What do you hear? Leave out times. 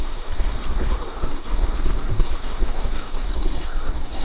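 Steady chorus of insects with a high, shrill drone.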